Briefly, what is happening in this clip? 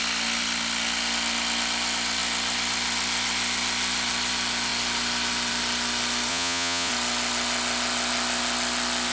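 A Hilti 12-volt brushless impact driver hammering steadily as it drives a long TimberLOK screw into a wooden log, its impact mechanism running continuously under heavy load at a constant rate.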